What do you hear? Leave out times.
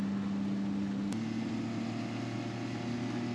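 Honda Acty mini truck's engine running steadily under load, heard inside the cab, with the truck down on power from a misfire.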